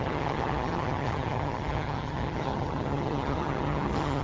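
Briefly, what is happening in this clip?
City road traffic heard from a bicycle moving among cars: a loud, steady rumble of engines and tyres without a break.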